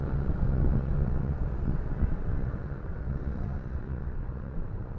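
Motorcycle engine running as the bike rolls slowly along, with wind rumbling on the handlebar-mounted microphone; the rumble eases a little past the halfway point.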